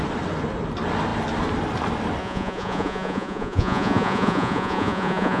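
Recovery truck's winch running steadily as it hauls a small car out of a garage towards its loading ramps, slightly louder from about three and a half seconds in.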